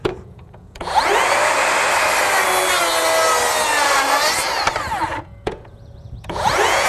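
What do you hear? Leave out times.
Makita 40V XGT brushless rear-handle 7-1/4" circular saw making a 45-degree bevel cut in two-by lumber.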